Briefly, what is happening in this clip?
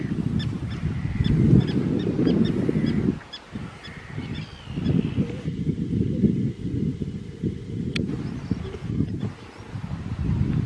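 Wind rumbling on the microphone.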